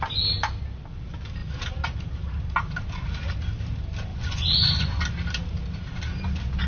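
Kittens scuffling on a metal dustpan: scattered light taps and scratches of claws and paws on the metal, over a steady low rumble, with two brief high-pitched squeaks, one near the start and one about halfway through.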